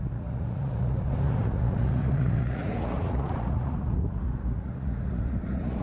Sound effects > Vehicles
Outdoor recording of a passing car on Malminkaari Road in Helsinki. Captured with a OnePlus 8 Pro using the built‑in microphone.
car, vehicle